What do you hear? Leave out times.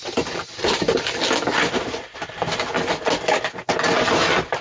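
Plastic action-figure packaging being handled and pulled open, crinkling and tearing in bursts with many small sharp clicks.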